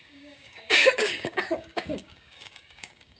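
A person's voice close to the microphone: a loud, short, rough burst about a second in, then a few brief voice sounds.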